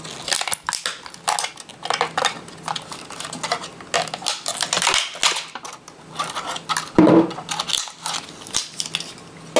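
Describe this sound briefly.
Plastic case of an HP HSTNN-LB88 laptop battery pack being pried and cut apart with pliers and a screwdriver: irregular cracks, clicks and creaks of the plastic with clinks of the metal tools.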